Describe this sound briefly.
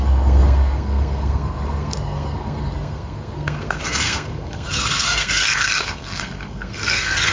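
Toy cars pushed by hand over ceramic tile.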